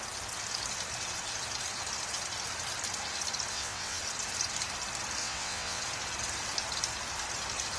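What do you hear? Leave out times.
Steady hiss of running, trickling water.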